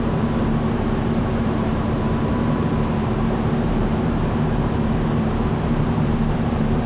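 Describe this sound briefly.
Heavy diesel engine of a front-loader garbage truck idling, a steady low hum that doesn't change, with a couple of brief clicks.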